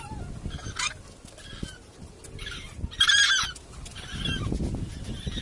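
Farm birds calling in repeated short honks. Underneath, a cordless drill driving screws runs in short spells, loudest near the end.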